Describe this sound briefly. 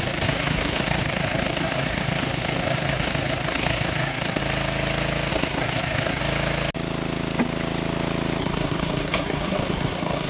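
A small engine running steadily at an even speed.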